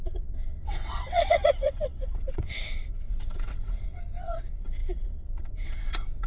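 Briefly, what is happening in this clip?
A girl gasping and whimpering in excited disbelief.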